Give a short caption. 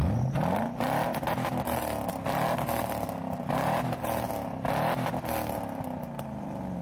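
1998 Lincoln Mark VIII LSC's 4.6-litre DOHC V8 being revved through Magnaflow mufflers with the resonator removed. It idles.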